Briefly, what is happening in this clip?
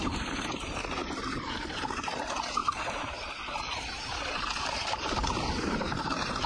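Santa Cruz Nomad mountain bike being ridden down a dirt and rock trail: tyres rolling and rattling over the ground with wind rushing over the microphone, the noise swelling and easing as the ride goes on.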